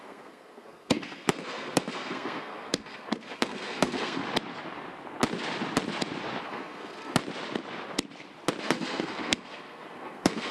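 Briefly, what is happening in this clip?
Aerial fireworks shells and candles bursting in quick, irregular succession: many sharp bangs, each trailing off into a rolling echo and crackle.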